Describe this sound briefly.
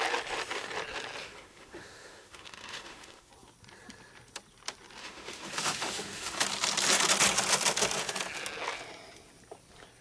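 Pellet feed poured from a plastic feed scoop onto the ground, a dense rattling patter of many small pellets. It comes in two pours.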